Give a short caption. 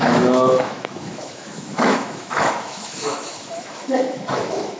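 Hoofbeats of a horse cantering over the sand footing of an indoor riding arena.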